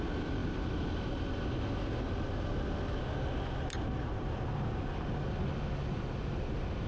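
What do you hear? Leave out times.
Motorcycle engine running steadily under way, with road and wind noise, from the rider's seat.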